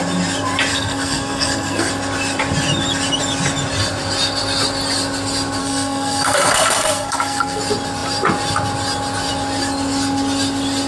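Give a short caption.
A machine running with a steady hum and a rasping, rattling rub.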